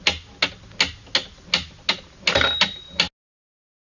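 Clock ticking, sharp even ticks about three a second, with one louder tick carrying a brief high ring a little past halfway; the ticking stops abruptly after about three seconds.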